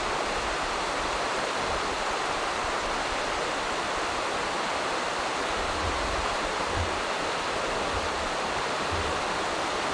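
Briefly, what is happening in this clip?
A small stream rushing and splashing over stone slabs where it runs into the lake.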